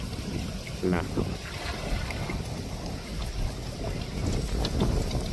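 Wind buffeting the microphone as a low, uneven rumble, with one short spoken word about half a second in.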